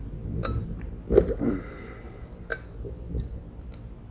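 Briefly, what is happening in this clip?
Handling noise as a bass is grabbed by the lip beside a kayak and lifted aboard.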